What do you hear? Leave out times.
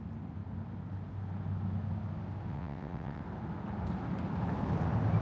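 Street traffic.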